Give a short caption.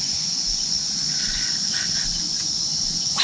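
Steady, high-pitched chorus of insects singing, with a few faint clicks.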